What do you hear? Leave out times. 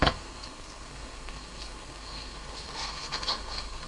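Small boxes of toy figures being handled and shifted out of a larger box: scattered rustles and light knocks of packaging.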